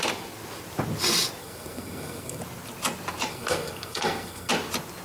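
Sharp mechanical clicks and clunks, about a dozen at irregular spacing, from a newly fitted aftermarket gear shifter in a Nissan S14 being worked and adjusted.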